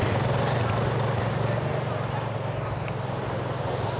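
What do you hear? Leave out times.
Strong wind blowing across the microphone: a steady rushing noise with a constant low rumble.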